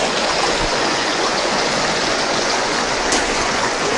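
Shallow stream water running steadily over small rock steps, a continuous rushing and splashing.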